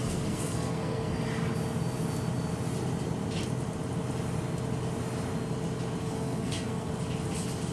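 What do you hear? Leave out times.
MAN NG313 articulated city bus's rear-mounted D2866 LUH engine, a 12-litre turbocharged, intercooled horizontal inline six, idling steadily while the bus stands.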